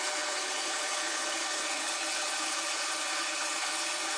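Metal lathe running at about 200 RPM under power feed, the carbide tool cutting a stainless steel bar: a steady mechanical sound of several even tones over a constant hiss.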